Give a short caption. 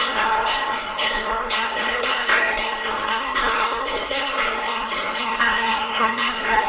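Russian Orthodox church bells ringing in a peal, several bells of different pitches struck in quick rhythmic succession.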